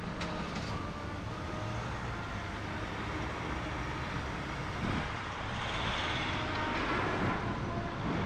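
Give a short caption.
Car driving slowly through city streets.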